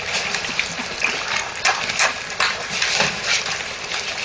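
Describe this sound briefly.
Four-week-old puppies lapping and slurping together from a plastic food bowl: a fast, irregular run of small wet clicks and ticks.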